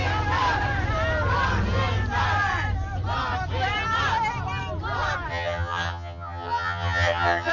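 Several adults shouting over one another in a heated argument, with crowd babble around them. No single voice is clear.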